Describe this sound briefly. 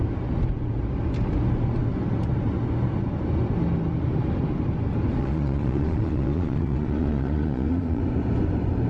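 Steady low rumble of a car's engine and tyres heard from inside the cabin of the moving car.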